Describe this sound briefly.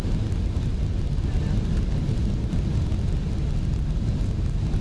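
Steady low cabin noise of a Boeing 777-300ER in flight on approach: the rumble of its GE90 engines and the airflow over the fuselage, heard from inside the cabin, with no changes.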